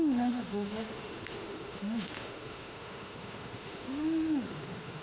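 Insects droning in a steady high-pitched whine, with three short low calls that rise and fall in pitch: one at the start, one about two seconds in and a longer one about four seconds in.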